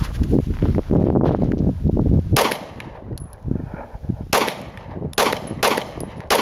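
9mm pistol firing six shots: one about two and a half seconds in, then five more in quick succession over the last two and a half seconds. A low rumbling noise comes before the first shot.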